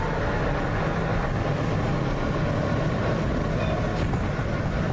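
R160B Siemens subway car running, with a loud, steady rumble of wheels on rail and motor noise, as the train comes into a station.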